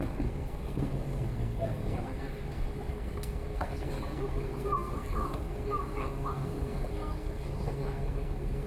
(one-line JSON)
{"title": "Formosa Boulevard Station, Kaohsiung City - walking in the station", "date": "2014-05-13 19:30:00", "description": "walking in the station, Hand luggage\nBinaural recordings", "latitude": "22.63", "longitude": "120.30", "altitude": "12", "timezone": "Asia/Taipei"}